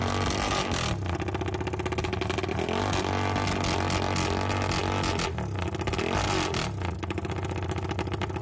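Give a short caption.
Yamaha 150 cc underbone motorcycle with an aftermarket exhaust being revved hard on its stand.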